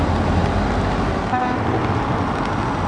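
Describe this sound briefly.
Heavy trucks and cars driving past on a wet road, with diesel engines running and tyres hissing on the wet surface.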